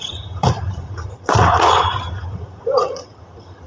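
Badminton rally: sharp racket strikes on the shuttlecock, the loudest pair about one and a half seconds in, with brief high squeaks from shoes on the court floor.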